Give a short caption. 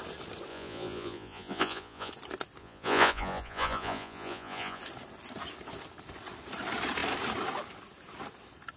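Papaya leaves and flower stalks rustling and crackling as they are handled and pushed into a woven basket.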